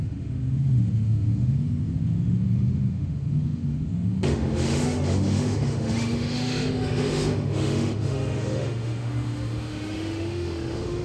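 Lifted Jeep and truck engines revving hard through a mud pit, their pitch rising and falling. From about four and a half seconds in, mud and water splash loudly over the engine noise.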